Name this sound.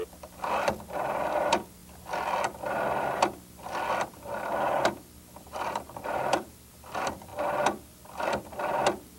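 rotary telephone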